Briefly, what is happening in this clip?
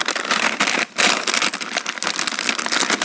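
Plastic snack packets crinkling as they are handled and torn open, in two long spells of loud crinkling. In between, a quieter stretch as corn puffs are poured from the packet into a glass bowl.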